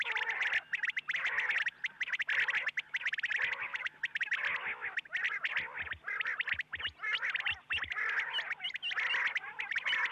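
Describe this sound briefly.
Rain quail calling: quick series of short, sharp repeated notes, used as a lure call for quail hunting.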